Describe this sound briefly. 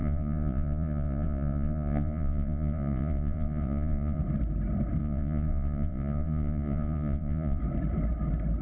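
Steady wind rush and tyre rumble of a mountain bike coasting downhill on asphalt, picked up through a bike-mounted GoPro Hero 3 in its waterproof housing, which turns it into a constant low, boat-like drone.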